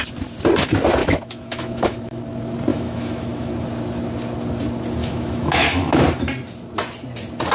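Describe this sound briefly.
Irregular knocks, clicks and scrapes of wood as a kitchen wall cabinet and its thin panels are handled and worked loose by hand, over a steady low hum.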